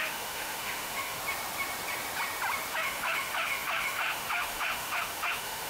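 A run of turkey yelps, about three a second. The calls are fairly faint at first, grow louder and more regular in the second half, then stop near the end.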